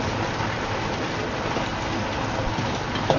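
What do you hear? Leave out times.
Thick sugar syrup (chashni) bubbling steadily in a karahi on a low flame while par-boiled rice is tipped in on top, with a few soft knocks of utensils against the pan.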